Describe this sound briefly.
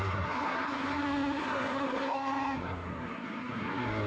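Cars driving past one after another on a race track, each engine note rising and falling as it accelerates through and away.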